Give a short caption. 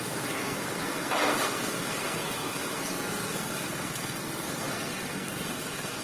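Street-stall cooking noise over a steady background din of street traffic. Metal cookware on a dosa griddle clanks sharply a few times.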